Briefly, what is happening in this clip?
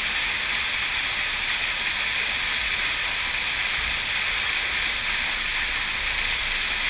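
Small waterfall pouring into a rocky plunge pool: a steady hiss of falling water.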